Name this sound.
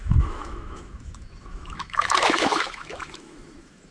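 fish splashing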